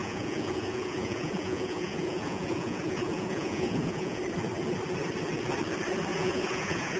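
Grape destemmer and pressing line machinery running: a steady motor hum with one held tone over a dense, constant rattle.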